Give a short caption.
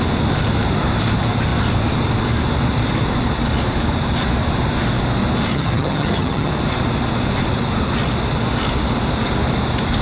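Insect chirping.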